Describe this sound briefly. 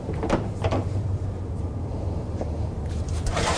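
Metal kitchenware handled: two light knocks.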